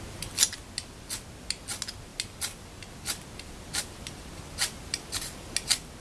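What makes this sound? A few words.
fire starter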